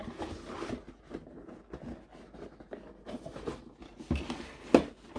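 Kit box being opened and its packaging and contents handled: irregular rustling and scraping, with two sharp knocks about four seconds in, the second the loudest.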